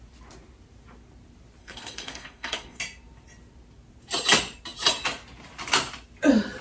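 Metal tubes and fittings of a Better Homes and Gardens folding garment rack clicking and knocking as the frame is handled, a few sharp clacks coming in the second half.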